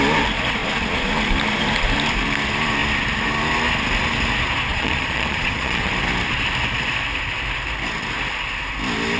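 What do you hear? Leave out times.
Dirt bike engine running as it rides along a trail, its pitch rising and falling with the throttle, over a steady rushing noise.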